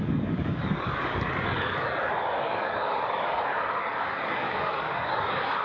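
A Eurofighter Typhoon's twin EJ200 turbofan engines, loud and steady as the jet banks overhead. A deep rumble in the first second gives way to a steady rushing jet noise.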